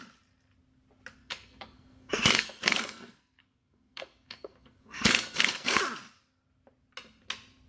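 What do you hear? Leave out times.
Pneumatic impact wrench hammering 19 mm wheel lug nuts loose in about six short rattling bursts, some winding down in pitch as the trigger is released. Small metallic clicks of socket and nuts come between the bursts over a faint steady hum.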